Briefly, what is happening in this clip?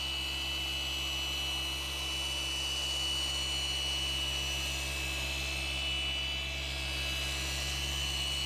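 Rupes LHR 21 long-throw random orbital polisher running at a constant speed, its wool pad working polishing compound over a painted boat hull. A steady high whine over a low hum.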